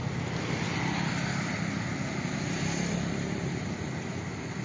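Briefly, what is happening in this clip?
Wind rushing and buffeting over the microphone of a phone carried on a moving bicycle, over steady road and traffic noise.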